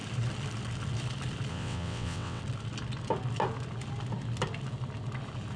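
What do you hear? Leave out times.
Egg frying on a flat-top griddle.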